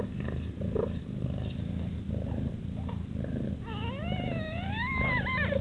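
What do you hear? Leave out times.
Mother cat purring softly and steadily while her newborn kittens nurse.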